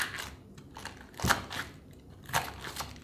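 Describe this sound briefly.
Plastic fork jabbing into a paper cup of lettuce, cucumber and cherry tomato salad.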